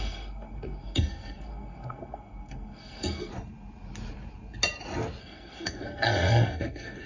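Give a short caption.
Metal knife and fork clinking and scraping on a plate in scattered, irregular knocks.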